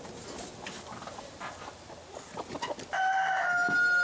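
A rooster crowing: one long, nearly level call starting about three seconds in, after a few faint knocks.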